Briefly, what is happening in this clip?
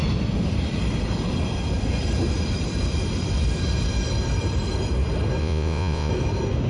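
Freight cars of a long mixed freight train rolling past with a steady low rumble of steel wheels on rail.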